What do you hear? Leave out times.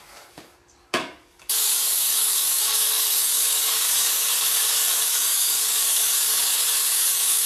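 A few sharp knocks as tools are handled.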